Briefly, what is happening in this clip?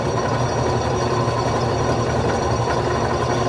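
Benchtop drill press running steadily, its bit drilling down into a broken steel bolt stuck in an exhaust manifold. A continuous motor hum with a few held tones over an even grinding noise.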